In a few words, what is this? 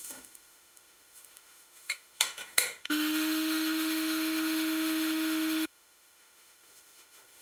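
spice grinder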